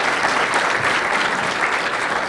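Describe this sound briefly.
Audience applauding.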